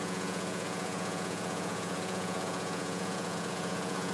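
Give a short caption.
Small gasoline engine of a hot-air balloon inflator fan running steadily, blowing cold air into the envelope during cold inflation: an even engine hum over a constant rush of air.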